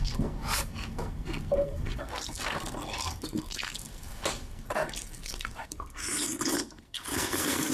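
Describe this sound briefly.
Close-miked eating sounds: wet chewing, biting and slurping with many sharp smacks and clicks.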